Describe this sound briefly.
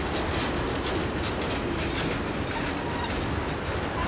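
Freight train cars, enclosed autoracks, rolling steadily past at close range: a continuous rumble of steel wheels on rail with rapid, repeated clicks from the wheels.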